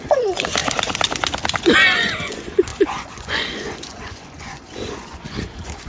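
Dog whining excitedly: a falling whine at the start, a loud high whine about two seconds in, then two short yips a second later. A quick run of sharp clicks comes between the first two calls.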